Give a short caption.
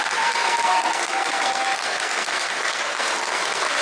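Audience applauding steadily after a choir performance, a dense patter of many hands clapping, with a few voices calling out above it.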